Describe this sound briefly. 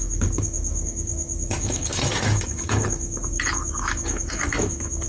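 Handling noise from the plastic soldering-station housing, its cable and the iron stand.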